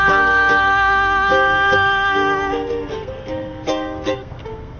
Merida - Mexique
À l'entrée du "Passage de la Révolution", quelques minutes avec Cecia Dominguez
27 October 2021, 11:30